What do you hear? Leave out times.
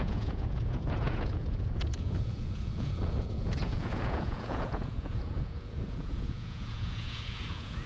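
Wind buffeting the microphone of a camera on the move over snow, as a loud low rumble.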